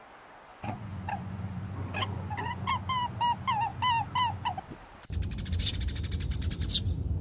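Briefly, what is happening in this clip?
A string of different animal sounds cut one after another.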